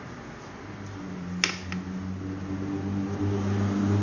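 A sharp click, then a lighter second click, over a low hum that comes in about a second in and grows louder.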